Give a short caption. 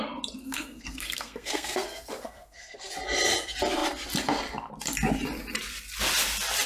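Close-up wet mouth sounds of slurping and gulping noodles and sauce straight from a paper cup-ramen tub, with chewing, smacking and the cup and chopsticks knocking and rustling in the hand.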